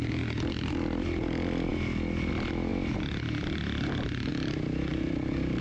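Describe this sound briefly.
Small trail motorcycle's engine running continuously under way, its pitch wavering slightly up and down with the throttle.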